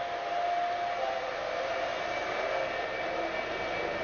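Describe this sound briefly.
O-gauge three-rail model trains running: a steady whirring of electric motors and wheels on the track as a black steam locomotive passes close and the blue streamlined Lionel Commodore Vanderbilt with its silver coaches approaches.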